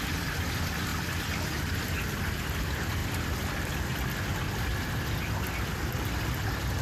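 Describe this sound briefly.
Water trickling and splashing steadily from small stone tabletop fountains.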